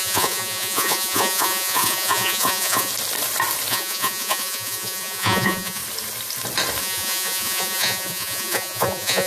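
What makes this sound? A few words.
frying onions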